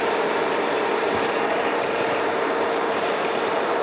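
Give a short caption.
Engine lathe running under power feed, its carbide tool taking a turning cut along a spinning metal shaft held between centres: a steady machine hum with a constant tone.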